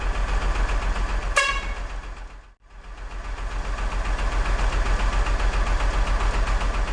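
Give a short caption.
Truck engine running with a steady low pulsing drone, with three short horn toots.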